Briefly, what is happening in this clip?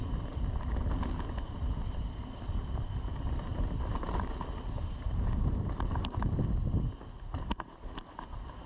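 Wind buffeting a helmet camera's microphone as a mountain bike rolls fast down a dirt forest trail, with tyres running over the dirt and a few sharp clicks from the bike.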